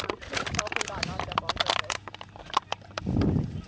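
Indistinct conversation among several people, with scattered short clicks and knocks, and a louder voice near the end.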